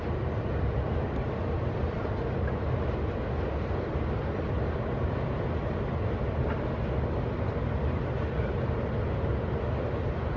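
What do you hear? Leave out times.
Loaded iron-ore wagons of a freight train rolling past: a steady, unbroken rumble of the cars' wheels on the rails.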